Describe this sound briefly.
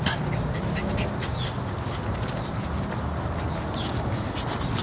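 Six-week-old Glen of Imaal Terrier puppies giving short, high squeaks and yips as they play, scattered throughout, over a low steady hum.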